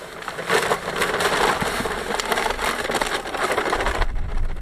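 Powdered lime pouring out of a bag into a plastic vat, a steady hiss with crackling plastic, from about a second in until about four seconds in. Near the end the hiss stops and a loud low rumble takes over.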